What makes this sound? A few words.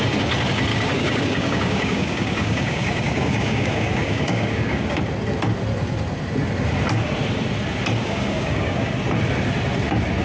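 knife chopping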